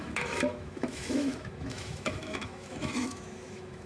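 A metal spoon stirring thick kheer in a steel pot, knocking and scraping against the pot several times in an uneven run of sharp clicks.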